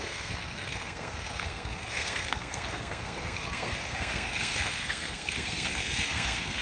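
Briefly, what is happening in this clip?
Wind buffeting the microphone over the steady hiss and wash of water streaming past a sailing trimaran's bow and hull.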